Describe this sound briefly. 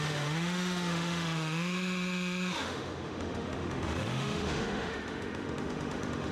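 Chainsaw, likely a Stihl, blipped on the throttle a few times.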